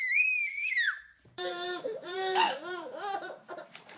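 A toddler's high-pitched scream-cry, about a second long, rising and then falling away. After a cut, a baby laughing in a string of short rising-and-falling laughs.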